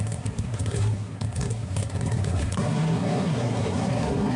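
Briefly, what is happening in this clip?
Mud bog trucks' engines revving hard as they power through the mud pit. The pitch climbs and drops again and again as the throttle is worked.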